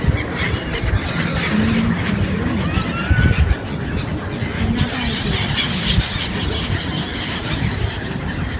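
A flock of gulls calling over water: many short, overlapping squawks and cries, busiest about four and a half to six and a half seconds in.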